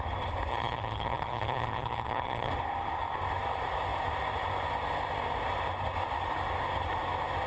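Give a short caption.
Off-road race vehicle's engine running hard at speed, heard from inside the roll-caged cockpit as a loud, steady drone.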